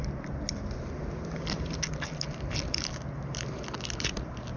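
Scattered small clicks and scrapes of long metal forceps working a hook out of a trout's mouth.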